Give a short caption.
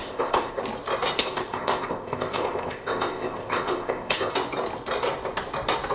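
Antique platen job press with a round ink disc and large flywheel running, its rollers, gears and platen linkage making a continuous fast clatter of clicks.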